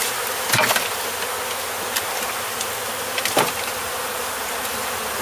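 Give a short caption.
A mass of honey bees buzzing steadily around an opened hive in a wall cavity.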